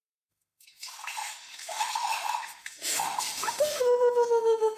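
Water poured from a glass over a person's head, splashing through the hair, starting about a second in. From about four seconds a steady sustained tone slides slowly down in pitch over the splashing.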